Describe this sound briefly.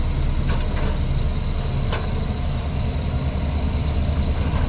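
Heavy diesel construction machinery running steadily: a Case 752 double-drum roller and a JCB tracked excavator.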